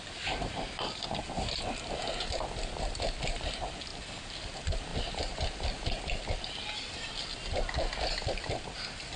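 Wire whisk beating a thick flour-and-egg pancake batter in a glass bowl: quick, irregular light clicks of the metal wires against the glass.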